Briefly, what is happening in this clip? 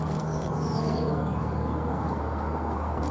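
A hand brushing soil over planted garlic cloves, giving a few brief scratchy rustles, with faint bird chirps and a steady low hum in the background.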